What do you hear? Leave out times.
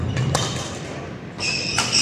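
Badminton doubles rally.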